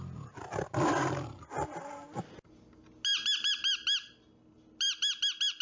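A tiger growls for about two and a half seconds, loudest about a second in. Then high, rapid chirps come in two short runs of about a second each.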